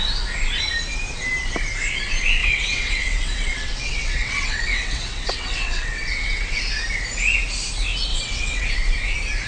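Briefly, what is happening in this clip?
Dawn chorus: many songbirds singing at once, their busy, overlapping phrases running without a break, over a steady low background rumble.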